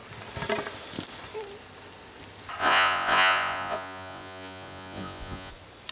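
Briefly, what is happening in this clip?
Hatchet chopping into a wooden pole.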